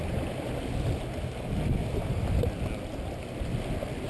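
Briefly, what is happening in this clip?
Footsteps on wet shoreline rock with wind buffeting the microphone and the sea lapping gently.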